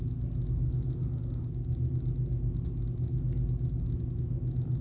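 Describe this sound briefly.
Steady low hum with a fast, even flutter; no distinct handling sounds stand out.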